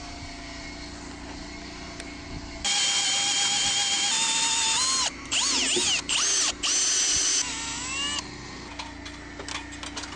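Milwaukee cordless drill boring a peg hole with a long auger bit through a timber-frame beam and tenon. It runs slowly at first, then about two and a half seconds in runs at full speed with a loud whine; its pitch sags and it is stopped and restarted a few times before it stops about seven and a half seconds in, followed by a few light knocks.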